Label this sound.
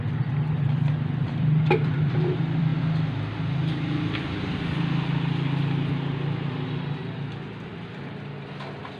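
rooster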